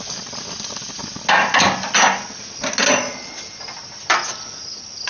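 Sharp metal clanks of a utensil against cookware on a hot grill, several close together about one and a half seconds in, then a couple more spaced out. Crickets chirp steadily behind.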